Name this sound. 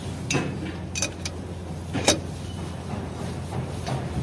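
lug wrench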